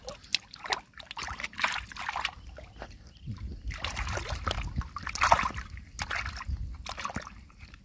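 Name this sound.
water splashing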